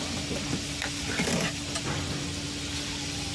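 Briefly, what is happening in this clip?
Short-rib patties (tteokgalbi) sizzling steadily on a flat-top griddle.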